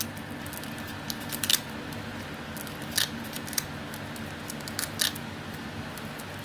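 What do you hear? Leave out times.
Crinkling and crackling of paper cutouts covered in clear tape as they are handled and pressed onto a spiral notebook page.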